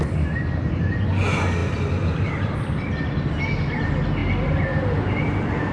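Short bird chirps repeating every half second or so over a steady low background rumble.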